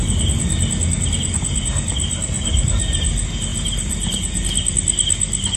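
Night insects, crickets, chirping: a fast, steady, very high trill with a slower chirp repeating about once every half second to second beneath it.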